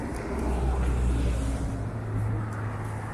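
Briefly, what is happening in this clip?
Road traffic on a wide multi-lane avenue: cars and heavy vehicles passing with steady engine hum.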